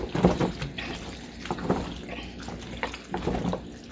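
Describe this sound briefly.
Cheese-sauce-coated corkscrew pasta being stirred in a disposable aluminium foil pan: wet squelching with irregular scrapes and taps of the spoon against the foil.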